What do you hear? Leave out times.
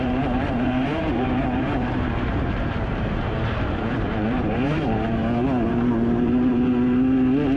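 Enduro dirt bike engine ridden hard off-road, its revs rising and falling constantly with the throttle.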